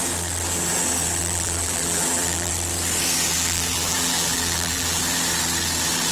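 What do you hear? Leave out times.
Beechcraft Duchess twin piston engines and propellers droning steadily, heard inside the cabin.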